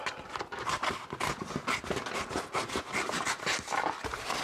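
A stiff sheet of Flexoid jointing paper rustling and crackling as it is handled and moved about, with irregular crackles throughout.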